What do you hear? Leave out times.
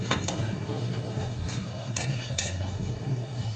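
A spoon stirring in an aluminium cooking pot, clinking and knocking against the pot's sides at irregular moments, over a steady low hum.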